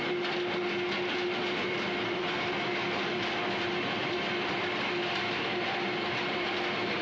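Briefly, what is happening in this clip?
Corrugated paperboard stacker and its belt conveyors running, a steady, unbroken mechanical din with a constant hum.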